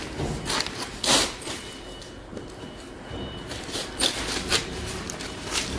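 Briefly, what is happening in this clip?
Thin wood veneer sheets being lifted and laid back by hand, giving several short swishing rustles.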